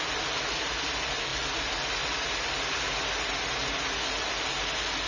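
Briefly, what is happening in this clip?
Mushrooms and mixed vegetables sizzling steadily as they sauté in butter in a wok, an even hiss.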